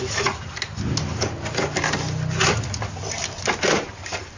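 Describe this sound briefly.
Scattered clicks, clinks and knocks of hands and tools on metal as an alternator is worked loose and lifted out of a GMC Envoy's engine bay.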